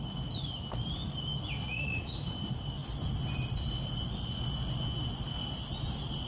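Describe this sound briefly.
Outdoor ambience of insects and birds: a steady high-pitched insect drone of several fixed tones.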